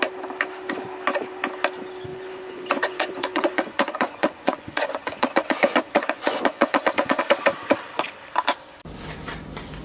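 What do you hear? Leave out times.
Cleaver chopping chilis on a plastic cutting board.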